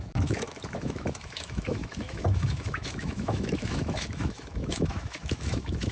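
Water lapping and splashing against a small boat's hull, with irregular knocks and wind on the microphone.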